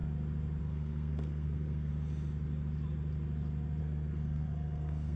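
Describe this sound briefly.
A steady low mechanical hum, like an engine or generator running without change.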